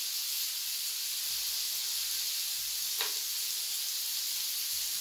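Food sizzling steadily on the hot grill plate of a SEAAN 2-in-1 electric grill and hot pot, with a single brief click about three seconds in.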